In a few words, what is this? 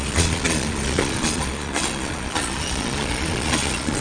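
freight train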